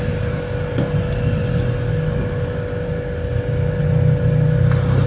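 Circlip pliers working at the retaining circlip of a brass lock cylinder: one sharp click about a second in and a few fainter ticks, over a steady low hum.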